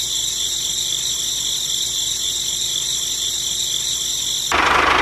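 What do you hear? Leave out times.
Engine sound of a miniature walking tractor running with a steady rhythmic chug.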